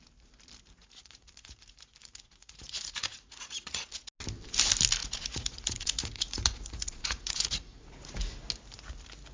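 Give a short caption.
Aluminium foil crinkling and crackling as it is handled and peeled away from a baked sponge cake.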